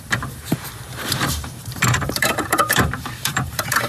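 Irregular small plastic clicks and scratching as a new brake light switch is handled and pushed into its bracket at the brake pedal.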